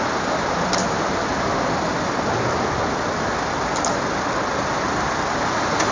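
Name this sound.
traffic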